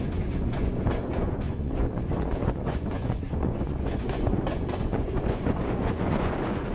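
Passenger train running along the track, heard from the carriage window: a loud, steady rumble with frequent irregular clicks and clacks from the wheels and rail.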